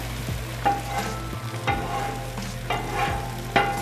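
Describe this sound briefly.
Metal spatula chopping and scraping scrambled eggs on the steel cooktop of a Camp Chef FTG600 flat-top griddle.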